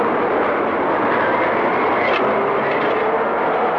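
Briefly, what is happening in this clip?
A steady, dense engine-like roar with a faint tone that slowly falls in pitch, like aircraft passing overhead.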